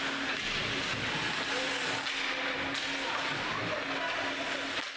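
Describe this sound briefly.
Ice hockey rink sound: skate blades scraping and carving the ice during play, over a steady low hum and faint voices of spectators.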